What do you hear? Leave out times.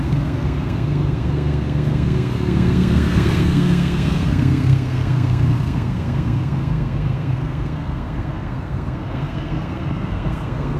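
Street traffic.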